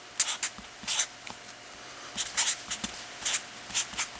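A pen writing: a string of short, scratchy strokes in irregular groups, with faint low knocks of the pen on the writing surface.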